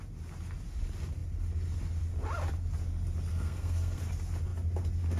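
Vail Gondola One's haul rope and cabins running over the lift-tower sheaves: a steady low hum that grows louder as the tower comes closer. A brief higher-pitched sound rises out of it about two seconds in.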